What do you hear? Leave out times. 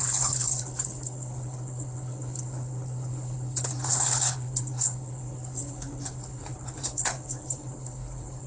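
Hands squeezing and rubbing raw chicken gizzards in a bowl of water to wash them clean: irregular splashing and dripping, over a steady low hum.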